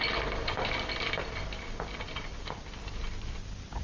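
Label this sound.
footsteps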